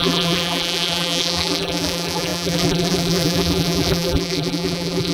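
Steady rushing noise of a flash flood's headwall, muddy water surging down a dry rocky wash.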